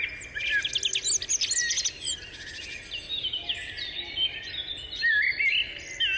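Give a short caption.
Several birds chirping and singing together.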